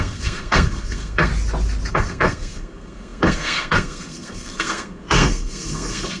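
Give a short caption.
Handwriting.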